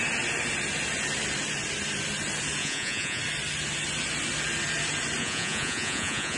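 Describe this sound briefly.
Grease plant machinery running, a steady hiss-like noise with a low hum under it.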